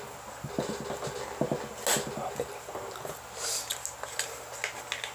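Light handling clicks and taps as a speaker's circuit board and its wire are moved about on a wooden workbench, with one sharper click about one and a half seconds in.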